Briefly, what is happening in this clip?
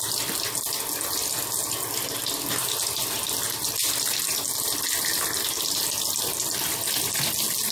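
Water spraying from a garden hose nozzle onto a car's body.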